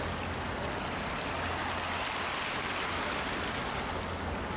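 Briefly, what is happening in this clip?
Harbour water washing and wind on the microphone.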